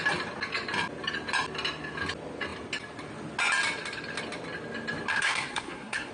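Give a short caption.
Ceramic plates and bowls clinking and clattering as they are set into the wire racks of a dishwasher.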